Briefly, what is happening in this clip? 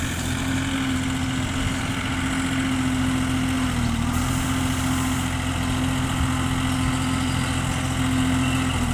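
Yanmar B32 mini excavator's diesel engine running steadily while it digs, its pitch dipping briefly a few times under load.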